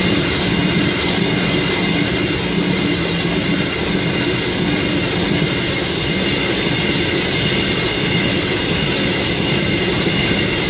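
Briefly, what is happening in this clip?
A train running along the rails: a steady rumble with the clickety-clack of wheels, and a few steady high ringing tones held over it throughout.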